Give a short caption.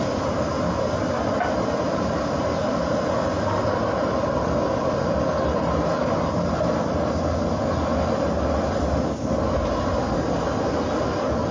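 MSR Pocket Rocket canister stove burning steadily under a pot of water, a constant hiss.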